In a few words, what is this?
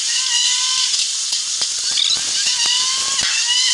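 floor jack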